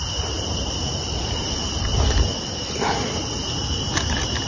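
Steady, high-pitched night chorus of crickets and other insects trilling without a break, with a few faint clicks near the end.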